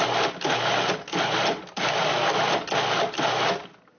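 Cuisinart food processor motor whirring in a string of short pulses as it chops canned diced tomatoes, garlic and seasonings into a raw pizza sauce. It stops shortly before the end.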